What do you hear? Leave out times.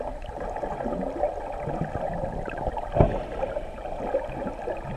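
Muffled, steady water noise recorded underwater through a camera's waterproof housing.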